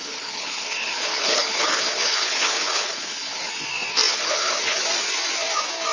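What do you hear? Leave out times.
Bandsaw running and cutting through a small bark-covered log, a steady hiss of the blade in the wood.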